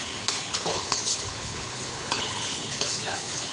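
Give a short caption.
Butcher's knife cutting beef on a wooden chopping block: irregular knocks and clicks as the blade meets the block and cut pieces are set down.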